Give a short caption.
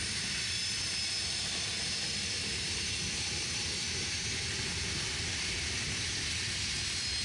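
Freight train's covered hopper cars rolling steadily past: a continuous rumble of steel wheels on rail with a bright hiss and faint high-pitched ringing tones over it.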